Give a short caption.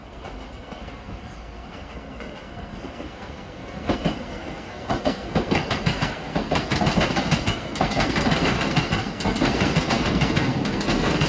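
Kintetsu electric train running on the line.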